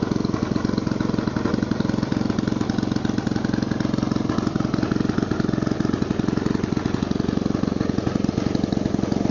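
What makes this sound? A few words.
model aircraft engine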